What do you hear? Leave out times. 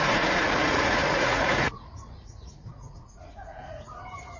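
A small electric water-pump motor turning a sharpening wheel with a knife blade held against it: a steady motor hum under a grinding hiss.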